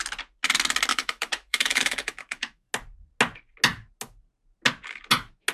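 Small metal magnet balls clicking together: a dense run of rapid tiny clicks for the first two and a half seconds, then separate sharp snaps a few times a second as balls are set into place.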